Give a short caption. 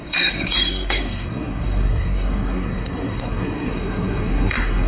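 Metal parts of an angle grinder's gear head clinking as they are handled.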